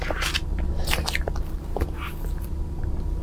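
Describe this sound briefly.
Close-miked eating sounds over strawberry crepe cake: soft chewing and mouth noises, with a metal fork cutting through the cake's layers and clicking and scraping on the plate.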